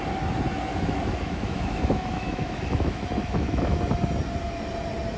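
Nagoya Municipal Subway 6000-series train running underground, heard from inside the car: a steady rumble of wheels on rail with a few clacks, and a whine that slowly falls in pitch as the train slows when arriving at the next station.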